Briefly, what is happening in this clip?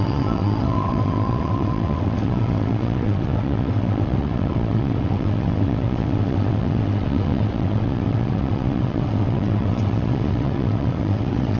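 Steady low rumble and rushing air noise inside the cabin of an Airbus A350-900 airliner, even and unbroken.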